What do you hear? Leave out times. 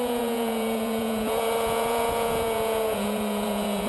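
Sportbike engine at racing speed on track, heard from onboard. Its pitch climbs and falls as the rider accelerates and brakes through corners.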